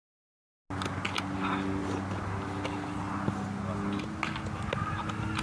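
Outdoor ambience of a baseball practice field: a steady low machine-like hum with several sharp knocks, the loudest about half a second after the sound starts, which comes in about half a second in after silence.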